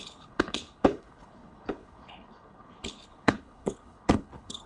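About a dozen sharp taps, irregularly spaced, some in quick pairs. The loudest come about half a second in and again past the middle.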